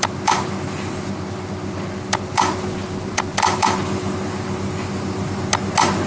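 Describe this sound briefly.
Computer mouse clicking.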